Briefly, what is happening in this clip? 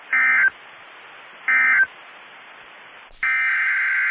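NOAA Weather Radio alert signalling: three short, shrill data bursts over a light hiss, the SAME end-of-message code closing one warning.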